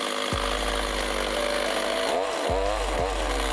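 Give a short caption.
Echo CS-350TES top-handle chainsaw's two-stroke engine running at high revs while cutting into a block of wood.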